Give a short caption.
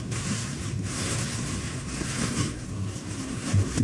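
Thin plastic carrier bags rustling and crinkling as groceries are lifted out and handled.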